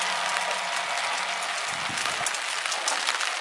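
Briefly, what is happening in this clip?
Steady rain hissing down.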